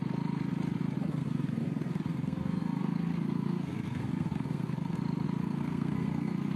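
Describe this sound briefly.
Small motorcycle engine running steadily under way.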